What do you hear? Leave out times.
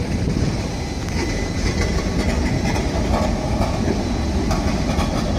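Trams running past on street rails.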